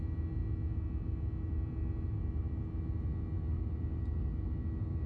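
Cabin noise inside a Boeing 737-800 climbing out after takeoff: its CFM56-7B turbofan engines and the airflow make a loud, steady deep rumble with a few steady tones running over it.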